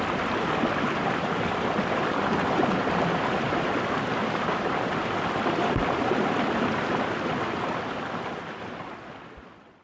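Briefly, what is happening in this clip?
Mountain creek running over rocks: a steady rush of water.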